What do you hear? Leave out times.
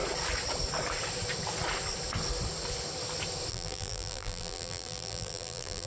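Shallow stream water trickling, with many small scattered clicks and splashes.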